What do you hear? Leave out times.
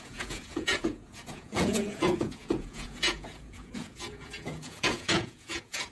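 Irregular scrapes, knocks and clinks of wall-tiling work: tiles being handled, buttered with adhesive and pressed and tapped onto the wall.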